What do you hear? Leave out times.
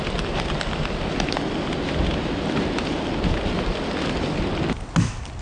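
An axe chopping into a fallen log.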